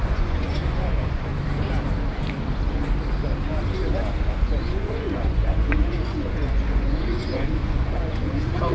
Unnamed Road, Folkestone, Regno Unito - GG Folkestone-Harbour-D 190524-h14-30
Total time about 36 min: recording divided in 4 sections: A, B, C, D. Here is the fourth: D.